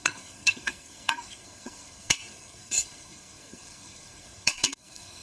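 A utensil stirring a tomato, onion and mint masala frying in ghee in a pressure cooker: irregular scrapes and knocks against the pot, a quick flurry of strokes about four and a half seconds in, over a faint steady sizzle.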